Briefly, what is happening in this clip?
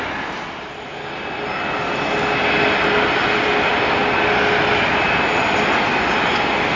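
Airbus A380's four jet engines running at taxi thrust as the airliner taxis past: a steady, loud jet roar.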